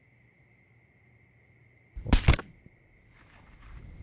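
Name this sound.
rifle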